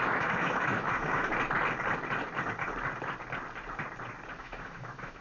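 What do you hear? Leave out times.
Audience applause.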